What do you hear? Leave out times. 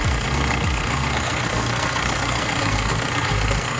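Tractor engine running steadily at idle.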